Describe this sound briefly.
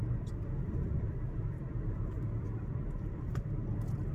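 Steady low rumble of a car heard from inside the cabin, with a few faint clicks.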